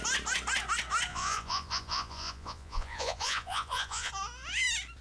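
A woman laughing in a long run of quick, high-pitched bursts that slows and fades near the end.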